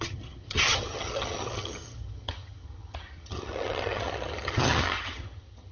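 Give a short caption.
A door sliding open with a rubbing rumble.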